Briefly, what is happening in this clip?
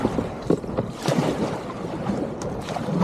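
Sea water rushing and foaming around a kayak pushing out through small surf. It eases off into the splash and drip of a double-bladed paddle stroking through calmer water, with many small splashes.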